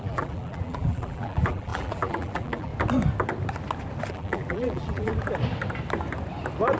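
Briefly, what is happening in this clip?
Table tennis rally: the ball clicking off paddles and the table in quick, irregular succession.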